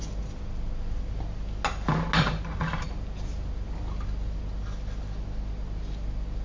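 Small tools and parts handled on a workbench: light scratching and a few sharp clicks about two seconds in, over a steady low hum.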